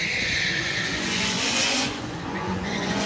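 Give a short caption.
Street-legal drag cars running hard down the strip, with tyre squeal and engine noise.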